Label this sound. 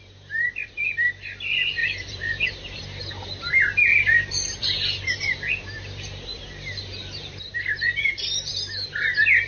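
bird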